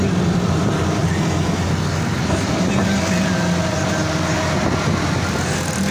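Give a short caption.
Auto-rickshaw engine running steadily with road and wind noise, heard from inside the open passenger cabin while it drives along.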